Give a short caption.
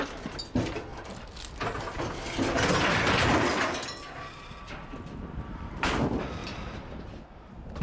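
Scrap being handled and unloaded by hand: irregular clanks and knocks.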